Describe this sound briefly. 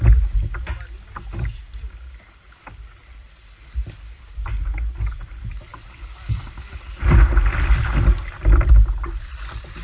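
Water sloshing and splashing around a fishing kayak's hull, with irregular low thumps of wind and knocks on the microphone.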